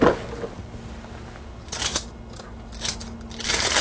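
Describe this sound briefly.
A few light knocks as silicone oven mitts are pulled off and set down on a wooden counter.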